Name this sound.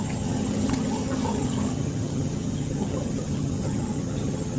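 aquarium pump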